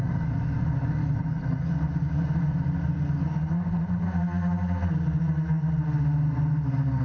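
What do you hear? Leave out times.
QAV500 quadcopter's four brushless motors and propellers droning loud, heard from the camera mounted on its frame, the pitch dipping and rising with throttle changes.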